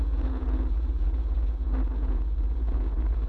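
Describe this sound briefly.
Motorcycle engine running steadily at cruising speed, with tyres rolling over an open steel-grate bridge deck and heavy wind rumble on the microphone.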